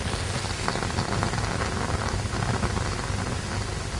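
Hand-held gas torch burning with a steady soft hiss while rubidium chloride is heated in its flame, with a few faint ticks.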